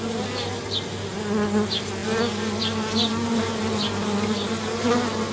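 Honeybees, a Carniolan and Italian mix, buzzing at the hive entrance: a steady hum whose pitch wavers as individual bees fly in and out close by.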